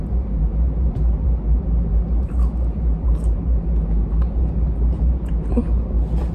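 A person chewing a mouthful of potato wedge, with a steady low hum underneath.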